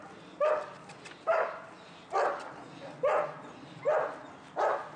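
Dog barking in a run of sharp, high-pitched barks, evenly spaced at a little over one a second.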